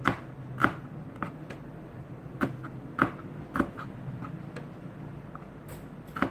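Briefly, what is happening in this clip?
Chef's knife slicing green bird's-eye chillies on a plastic cutting board.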